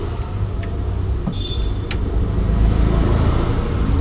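A wooden match struck and flaring, a hiss about two and a half seconds in, after a couple of sharp clicks, over a steady low rumble.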